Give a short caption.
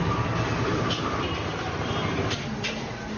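Steady low rumble of street traffic and vehicle engines, with a few short clicks scattered through it.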